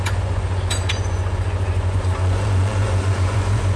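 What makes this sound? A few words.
diesel engine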